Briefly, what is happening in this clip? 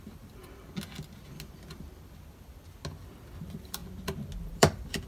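Scattered light clicks and taps of a 3D-printed plastic case being handled and pressed together.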